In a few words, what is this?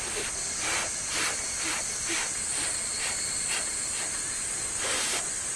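slurping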